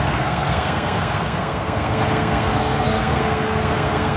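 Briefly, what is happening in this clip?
Steady low rumble of a vessel's engine with a steady machinery hum.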